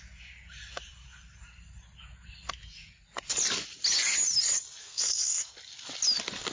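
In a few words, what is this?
rustling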